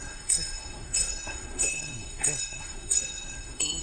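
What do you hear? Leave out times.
Breguet minute repeater's red gold gongs struck by their hammers, chiming the time in a bench sound check of the freshly fitted gongs.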